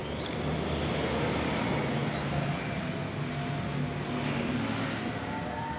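Steady low engine hum of a running motor vehicle nearby, under a wash of street noise.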